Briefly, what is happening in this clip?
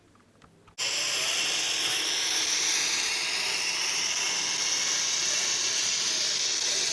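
Bemo model railway train running on the layout track.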